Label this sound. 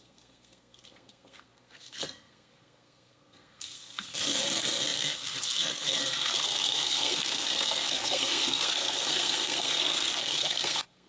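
tap water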